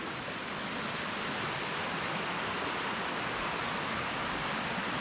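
River rapids rushing: a steady, continuous wash of white water over rocks.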